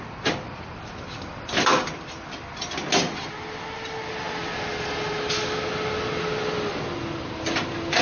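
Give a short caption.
Semi-trailer landing gear being cranked by hand, stiff and hard to turn.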